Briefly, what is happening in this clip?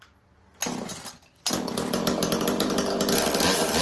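Echo CS3000 two-stroke chainsaw engine driving a Versa Tool water pump attachment.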